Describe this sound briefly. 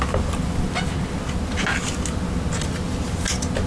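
A few light, irregular clicks and taps of trading cards being handled and set down, over a low steady hum.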